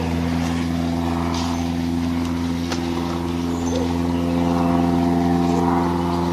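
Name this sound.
seaplane engine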